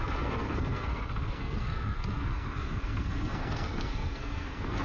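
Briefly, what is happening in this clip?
Mountain bike descending a dirt singletrack: tyres rolling over dirt and rocks with the bike rattling, and wind rumbling on the microphone.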